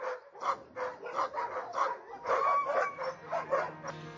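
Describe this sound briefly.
A yard of sled dogs, husky-type, barking and yelping together in a dense, unbroken chorus of many overlapping barks.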